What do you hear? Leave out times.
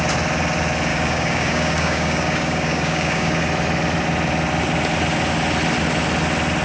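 Iseki Frontier mini combine harvester's diesel engine running at a steady idle.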